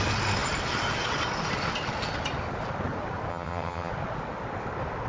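Steady rumble of heavy machinery and traffic, with a brief rattling, clicking clatter about two seconds in.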